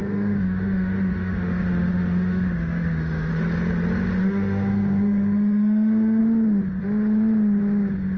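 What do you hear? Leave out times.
Ford Focus midget race car's four-cylinder engine at racing speed, heard from on board.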